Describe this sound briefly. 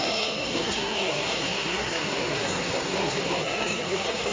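Small electric motors and hydraulic pump of a 1/14-scale RC track loader and excavator whining as they work.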